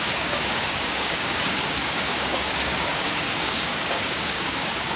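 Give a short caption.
Steady hiss of rain, with a few faint clicks.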